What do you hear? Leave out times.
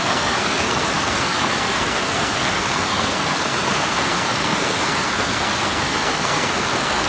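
Forest stream rushing over rock slabs: a steady, unbroken rush of water.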